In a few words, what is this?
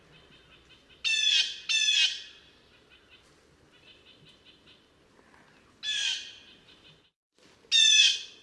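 blue jay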